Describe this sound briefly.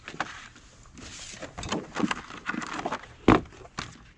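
Spray-painting work sounds: scattered taps, clinks and knocks of spray cans and paper masks handled on the work surface.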